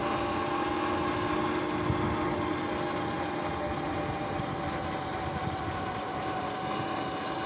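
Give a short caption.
Sur-Ron X electric dirt bike's motor and chain drive whining under way, the pitch following road speed.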